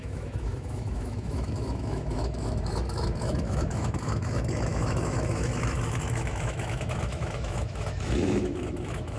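Car engine running and revving, with a steady low rumble throughout.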